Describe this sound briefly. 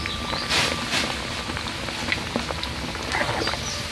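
Sun-dried pork pieces deep-frying in hot oil in a metal wok: a steady sizzle, with scrapes and clinks of a metal spatula turning the pieces against the wok.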